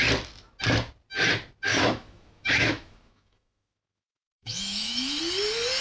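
Small electric motors of a 150 g antweight combat robot whirring in six short bursts as it twitches on the bench. About four and a half seconds in, the robot's brushless saw motor starts and spins the saw up with a rising whine, then holds a steady high whine at speed.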